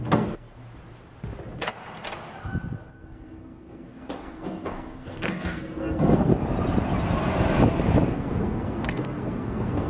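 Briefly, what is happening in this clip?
A sequence of city sounds.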